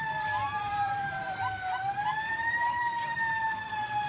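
Emergency-vehicle siren wailing in a slow fall and rise of pitch as the parade's police cars pass, with a few short chirps over it in the first two seconds.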